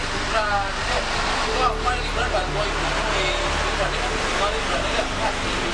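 Conversational speech between young people in Indonesian, over a steady low background rumble.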